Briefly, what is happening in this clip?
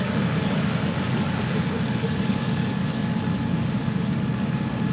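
Fire engine's diesel engine running at a steady, even speed while pumping water to its hose lines, a low rumble with a faint steady whine above it.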